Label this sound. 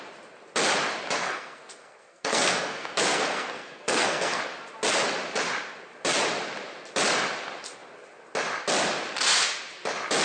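firework cake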